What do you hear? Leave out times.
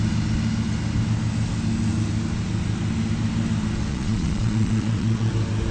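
Riding lawn mower engines running steadily while cutting a field of grass.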